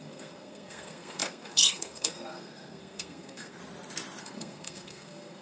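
A caged lovebird gives one short, high chirp about one and a half seconds in, falling in pitch, with a few faint clicks around it.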